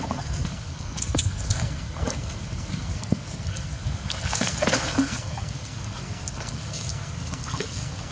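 Water splashing and sloshing as monkeys swim and paddle in a pond, in scattered bursts with the busiest splashing about four and a half seconds in, over a steady low rumble.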